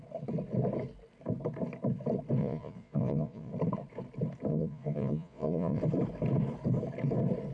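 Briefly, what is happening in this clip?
Double-bladed paddle strokes on a sit-on-top kayak: the blades dip and pull through the water in a steady rhythm, with splashing and water slapping along the hull.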